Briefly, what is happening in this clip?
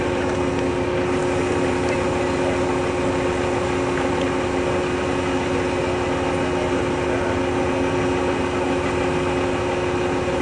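Heavy diesel engine running steadily.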